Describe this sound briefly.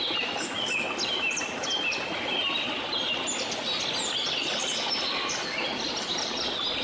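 A dense chorus of many small songbirds chirping and twittering without pause, high-pitched, over a faint steady hiss.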